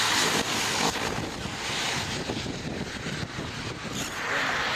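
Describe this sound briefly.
Strong, gusty rear-flank-downdraft wind of a supercell rushing and buffeting over the microphone.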